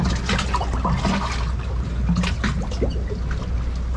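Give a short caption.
Harbour water lapping and trickling against moored boat hulls and the concrete quay, in small irregular splashes.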